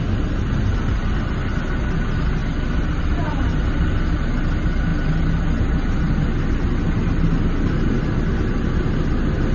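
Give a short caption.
Car engine idling steadily, a low even rumble, with indistinct voices over it.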